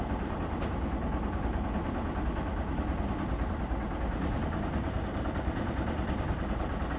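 Steady rush of a river flowing past a concrete wall, heard as an even low rumble with no breaks.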